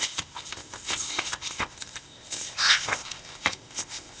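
Paper pages of a hardback journal being turned by hand: faint rustles and soft flicks, with one louder swish of a page about three seconds in.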